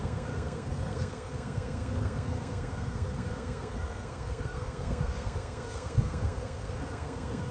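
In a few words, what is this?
honey bees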